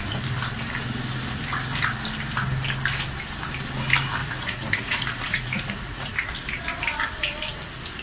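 Hot oil sizzling and crackling in a karahi as fried potato pakoras are lifted out with a wire skimmer, with a low steady hum underneath.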